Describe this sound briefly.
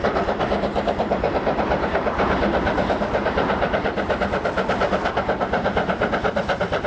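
Steam locomotive working hard with a passenger train, its exhaust beating in a rapid, even rhythm.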